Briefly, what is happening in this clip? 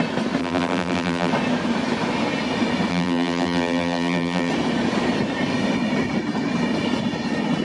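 Passenger express train passing close by at speed behind a WAP-7 electric locomotive, its coaches' wheels clattering steadily over the rail joints.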